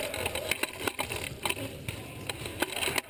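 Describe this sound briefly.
Rattling and knocking of a sports wheelchair rolling across a hardwood gym floor, picked up by a camera mounted on its frame, with frequent sharp clacks.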